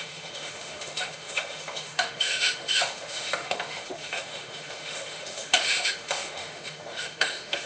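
Spoon stirring thick gram-flour batter in a stainless steel pot, with irregular scrapes and light knocks against the pot's sides and bottom.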